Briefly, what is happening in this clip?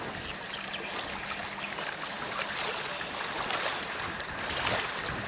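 Water washing from a passing container ship's wake.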